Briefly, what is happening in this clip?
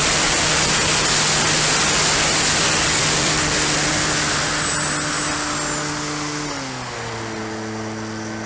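Onboard sound of a Great Planes Revolver RC airplane in flight: loud wind rush over the camera with the propeller and motor droning at a steady pitch.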